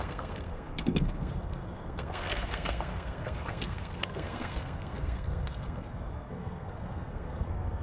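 Hooked smallmouth bass thrashing at the surface beside a kayak and being scooped into a landing net: splashing and sloshing water over a steady low rumble. The splashing comes in a run from about a second in to just past the middle, then settles.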